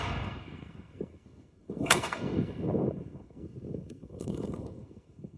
Soundscapes > Urban
Berlin church bells
Church/ cathedral bells ringing in the city centre of Berlin, Germany
bells, brass, berlin, church, germany, morning